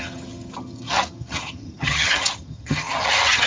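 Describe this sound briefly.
Spatula folding and pressing stiff oatmeal cookie dough, thick with rolled oats, sliced almonds and chocolate, in a glass bowl. The strokes are irregular scraping and squishing, with a few sharp scrapes against the bowl.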